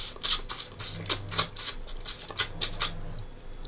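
Eating boiled lobster straight from the shell held at the mouth: a quick run of about a dozen sharp, crackly mouth-and-shell noises that stop after about three seconds.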